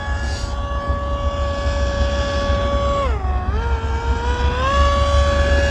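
Electric motor and propeller of an RC foam F-35C model jet, driven by an AeroScout motor, whining steadily in flight and growing louder as the plane comes closer. The pitch drops as the throttle is eased back about three seconds in, rises again about four and a half seconds in, then starts to fall right at the end.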